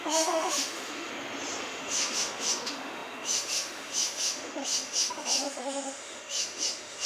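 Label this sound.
birds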